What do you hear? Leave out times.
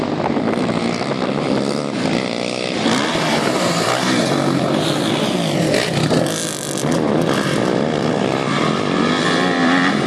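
Racing quad bikes' engines revving hard on a dirt motocross track, the pitch rising and falling continually as riders throttle on and off through jumps and corners, with more than one quad running at once.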